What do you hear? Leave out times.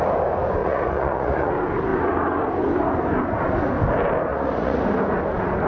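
Kalibr cruise missiles launching one after another from a warship, heard from a distance.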